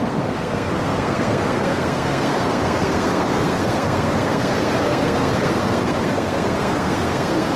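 Ocean surf washing over rocks and onto the shore, a steady rush.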